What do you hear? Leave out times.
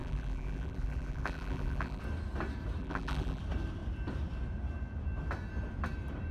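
Loaded freight hopper cars rolling past close by. Steel wheels click over the rail joints on a steady low rumble, with a thin high ring held throughout.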